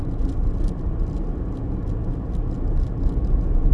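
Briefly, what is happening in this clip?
Steady low road rumble of a car's tyres and engine heard from inside the moving car.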